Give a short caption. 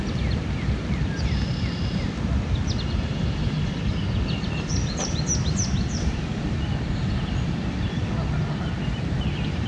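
Songbirds chirping and singing, many short repeated calls, over a steady low rumble.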